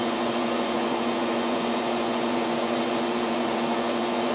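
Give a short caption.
Wasp-removal vacuum running with a steady hum and rush of suction, sucking German yellowjackets off the exposed nest comb.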